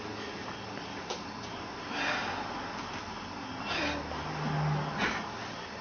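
A woman breathing hard from exertion, with about three short, forceful exhales a second or two apart as she strains through the last rep of an ab exercise.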